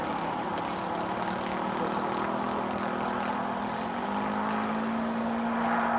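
Engine of a radio-controlled Goldberg Ultimate model biplane running steadily in flight, heard from the ground; its pitch steps up about four seconds in.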